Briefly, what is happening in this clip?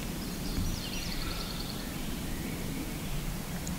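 Outdoor field-edge ambience: a steady low background noise with small songbirds calling.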